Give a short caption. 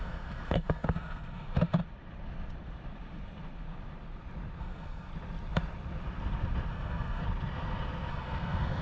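Wind buffeting the microphone over water washing around a moored boat.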